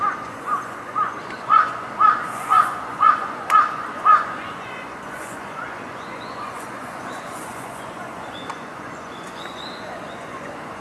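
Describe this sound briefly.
Wild birds calling.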